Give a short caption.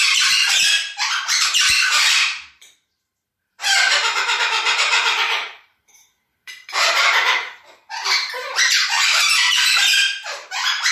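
Cuban amazon parrots squawking in loud, harsh bursts.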